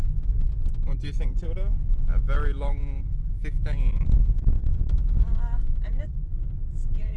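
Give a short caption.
Steady low rumble of a moving car heard from inside the cabin: tyre and engine noise while driving.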